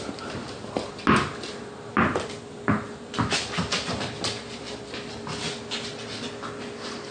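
A tennis ball bouncing on a wooden parquet floor: a few sharp knocks that come quicker and fainter, then settle into small taps.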